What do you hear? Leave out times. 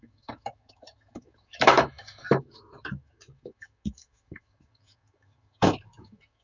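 Unboxing handling noise: a cardboard box and bundled cables being shifted, with scattered clicks and light knocks.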